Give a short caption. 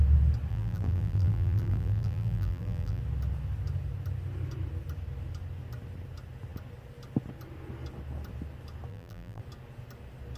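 West German mechanical bracket clock ticking steadily with its pendulum swinging.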